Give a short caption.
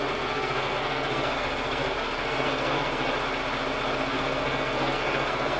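Electric sewing machine running steadily, stitching a seam through knit sweater fabric, with a fast, even stitch rhythm over a motor hum.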